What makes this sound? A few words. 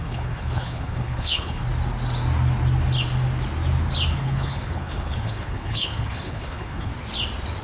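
songbird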